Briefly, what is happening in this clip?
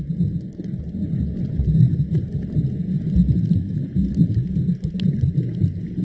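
Muffled, low underwater rumble of water moving around a submerged camera, rising and falling unevenly, with a few faint scattered clicks.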